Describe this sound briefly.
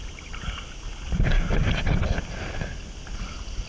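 Water lapping and splashing from one-armed swimming strokes, heard from a camera held at the water's surface.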